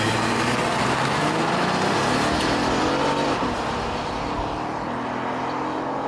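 Acura RLX's 3.5-litre V6 accelerating away, its engine note rising in pitch for about three and a half seconds. The sound then drops to a quieter, steadier note as the car pulls into the distance.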